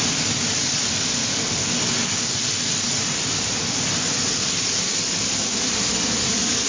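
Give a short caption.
Compressed-air paint spray gun hissing steadily as a car's body panels are sprayed, stopping briefly a few times, over a steady low hum.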